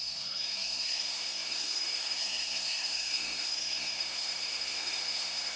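Geared electric motor of an American Power Tool cordless tube-fitting tool running with a steady high whine as it turns a half-inch Swagelok fitting nut through one and one-quarter turns. Its pitch sags slowly as the motor labors under the tightening torque.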